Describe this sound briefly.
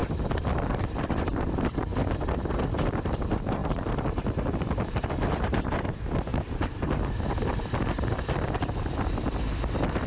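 Steady wind buffeting on the camera's microphone of a moving motorcycle at about 50 km/h, with the Yezdi Adventure's engine and road noise underneath.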